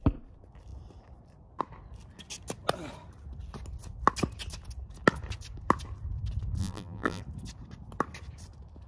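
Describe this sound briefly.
Pickleball paddles striking a plastic pickleball in a back-and-forth drill rally.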